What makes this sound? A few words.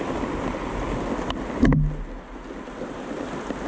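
vehicle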